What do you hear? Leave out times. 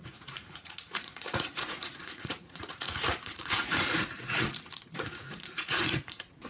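Packaging of a Pokémon card Ultra Prism triple pack being torn open: plastic crinkling and rustling, with several brief louder tears.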